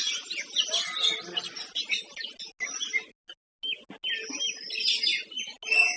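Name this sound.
bird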